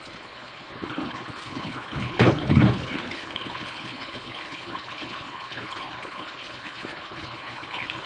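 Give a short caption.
Kitchen tap running steadily into a stainless steel sink, splashing into a green plastic bowl full of soapy water while a hand scrubs the bowl.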